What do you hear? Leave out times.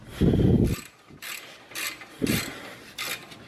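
Ratchet wrench clicking in short strokes while backing out a brake caliper's 14 mm bolt.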